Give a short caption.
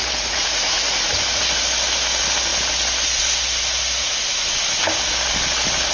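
Hands pressing and spreading oiled roti canai dough on a stainless steel counter: a few soft taps early on.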